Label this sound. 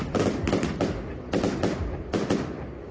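fireworks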